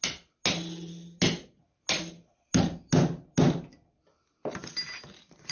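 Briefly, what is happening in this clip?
Metal parts of a starter's Bendix drive clicking and knocking as it is taken apart by hand on a workbench. Quick runs of sharp clicks.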